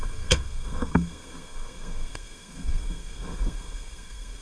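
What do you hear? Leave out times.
Hands handling and fitting together small pressed-steel toy forklift body parts on a carpeted bench: dull low thumps and rubbing, with scattered light metallic clicks and ticks.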